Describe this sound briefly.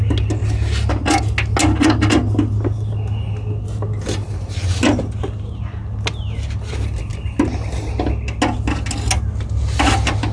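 Hand tap in a T-handle tap wrench turning into a drilled hole in steel, cutting M6x1 threads: irregular metallic clicks and ticks as the tap is worked back and forth, with a steady low hum underneath.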